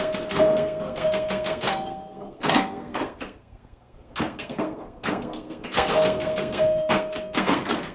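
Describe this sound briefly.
1974 Williams Skylab electromechanical pinball machine in play: irregular bursts of mechanical clacking from its solenoids, relays and score reels, with the bell chimes ringing short notes as points score.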